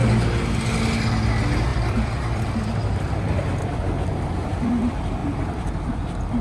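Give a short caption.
Street traffic rumble.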